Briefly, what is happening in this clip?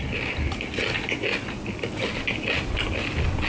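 A person chewing a mouthful of crunchy shredded raw salad, close to the microphone, with many short, irregular crunches.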